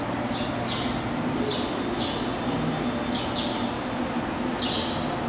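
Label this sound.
bird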